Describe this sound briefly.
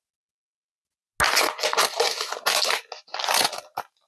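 A shiny foil poly mailer crinkling and crackling as it is handled and torn open at the top.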